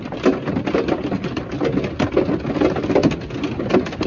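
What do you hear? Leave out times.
Rain falling on a Mercedes car's roof and glass, heard from inside the closed cabin: a dense, irregular tapping of drops with a low, boxy thud to it.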